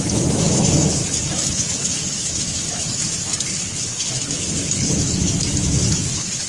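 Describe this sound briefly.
Steady rain hissing, with two low rolls of thunder.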